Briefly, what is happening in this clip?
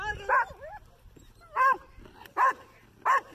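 Dutch Shepherd barking at the helper in protection work.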